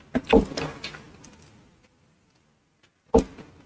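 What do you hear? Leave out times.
Close-miked chewing and crunching of a mouthful of rice with crispy fried anchovies and peanuts.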